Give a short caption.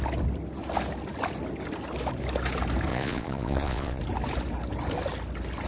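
River water sloshing and splashing in a plastic tote as trout thrash inside it and are let out into the river, with many small splashes over the steady rush of the current. A low rumble of wind on the microphone runs under it.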